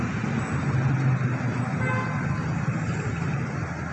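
Steady low rumble of nearby motor traffic, with a brief faint high tone about two seconds in.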